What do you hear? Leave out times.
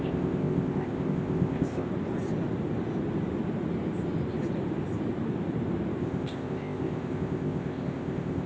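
Steady jet airliner cabin noise at cruise: an even low rumble of engines and rushing air, with a few faint ticks.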